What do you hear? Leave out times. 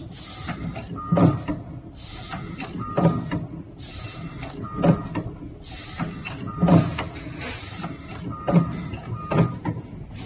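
Instant coffee powder stick packing machine running.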